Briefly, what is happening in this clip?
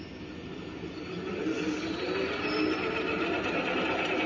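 Label slitting machine running.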